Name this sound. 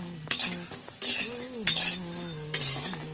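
frying pan stirring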